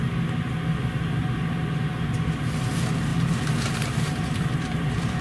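Steady low hum inside a Keihan limited express car standing at a station, from its onboard equipment, with a few faint clicks and rustles about halfway through.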